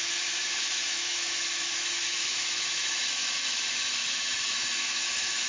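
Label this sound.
belt grinder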